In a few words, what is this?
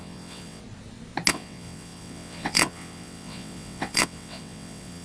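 computer mouse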